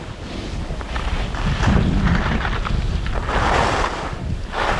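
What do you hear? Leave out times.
Wind buffeting the microphone over a low rumble, with skis scraping across packed, chopped-up snow in a series of surges, one per turn.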